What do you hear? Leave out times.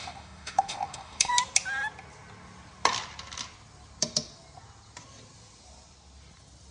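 Metal spoon scraping and clinking against a metal mesh strainer as tomato smoothie is pressed through it into a glass, with scattered sharp clinks.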